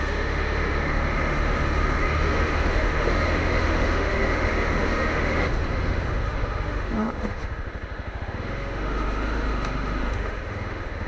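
Honda CRF250L's single-cylinder four-stroke engine running steadily while riding a dirt trail. Just before the halfway point the sound changes abruptly to a lower, rougher engine note.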